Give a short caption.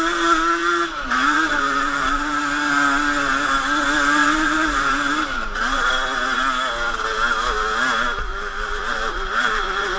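Yamaha Banshee 350 ATV's twin-cylinder two-stroke engine, heard on board while riding. Its pitch keeps rising and falling as the throttle is worked up a rocky dirt trail.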